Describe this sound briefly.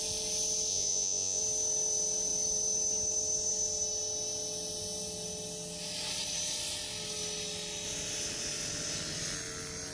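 Blade 450 3D electric RC helicopter in flight: a steady high whine from its motor and rotors.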